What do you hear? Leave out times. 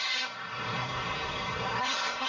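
Truck air horns sounding in long held multi-note chords, several horns at once.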